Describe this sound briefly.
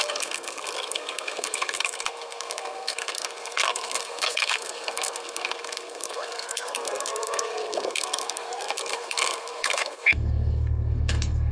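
Metal clicks, taps and scraping as a screwdriver pries apart a vacuum cleaner motor's housing.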